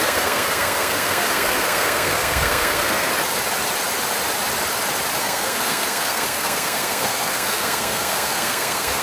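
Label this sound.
stream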